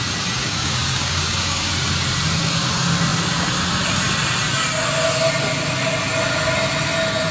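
A grinder grinding steel, a steady noisy grinding sound with a whining tone that sets in about four and a half seconds in.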